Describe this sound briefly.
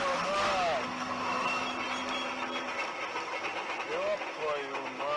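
Aftermath of a head-on collision with a semi truck, heard from inside the struck vehicle.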